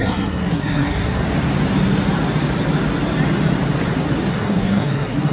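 Steady low running noise inside a moving commuter train carriage. It cuts off suddenly shortly before the end.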